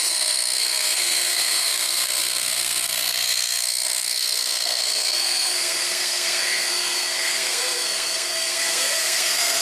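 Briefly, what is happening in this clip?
Blade Nano CP X micro RC helicopter's electric motor and rotor whining steadily in flight, the pitch wavering slightly as it hovers and moves.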